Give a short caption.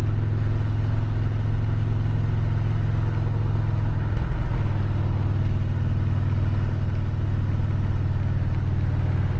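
Motorcycle engine running steadily under way, picked up close by the bike-mounted camera.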